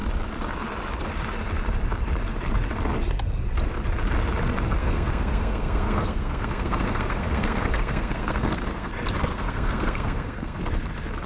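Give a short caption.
Bird Aeris 145 mountain bike riding fast down a rough trail: tyres rolling over the surface and the bike rattling, with a few sharp knocks from bumps, under heavy wind rumble on the GoPro's microphone.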